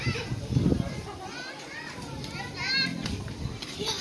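Children's high-pitched voices, calling and chattering while playing, with no clear words.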